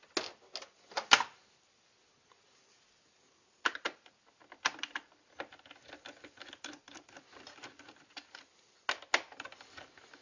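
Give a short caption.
Irregular clicks and light knocks of a screwdriver and hands on a robot vacuum's plastic top cover as its screws are undone. The clicks come in clusters.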